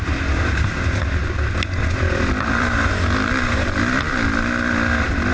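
Dirt bike engine running on the throttle, its pitch rising and falling, with heavy wind buffeting on a helmet-mounted microphone. A few sharp ticks sound over it.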